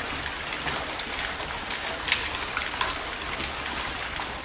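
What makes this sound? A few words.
rain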